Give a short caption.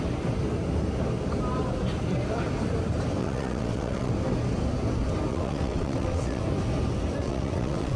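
Steady low rumble of a moving vehicle heard from inside, with faint voices in the background.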